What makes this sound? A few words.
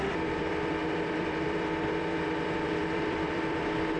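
tractor engine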